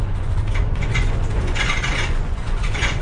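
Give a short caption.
A bus driving along a road.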